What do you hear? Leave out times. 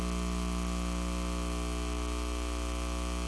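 Steady electrical mains hum with a stack of buzzing overtones, slowly wavering in strength and with nothing else over it.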